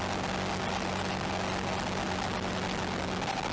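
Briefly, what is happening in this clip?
A vehicle engine runs at a steady pitch under loud wind and road noise at speed.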